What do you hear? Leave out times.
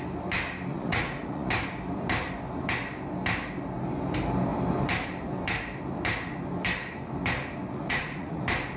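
Hand hammer striking hot round steel bar on an anvil, drawing out a taper.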